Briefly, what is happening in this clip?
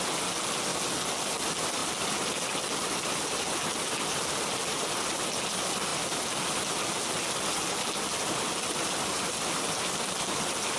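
Steady rain falling, an even wash of sound with a few faint, sharper drop ticks scattered through it.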